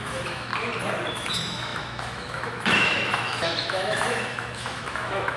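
Table tennis rally: the ball clicks sharply off paddles and the table, with more ball hits from neighbouring tables and voices echoing around a large hall. A louder burst comes about halfway through.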